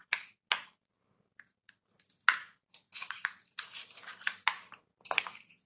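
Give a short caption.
A bar of Lux soap being unwrapped.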